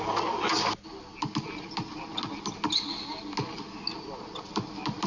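Basketballs bouncing on a hardwood court, many separate knocks at an irregular pace from several balls in play, with a few short sneaker squeaks. A louder noisy stretch cuts off suddenly about half a second in.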